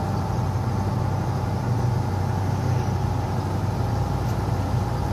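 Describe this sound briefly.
Mercedes-Benz heavy truck diesel engine running steadily as the truck drives close by.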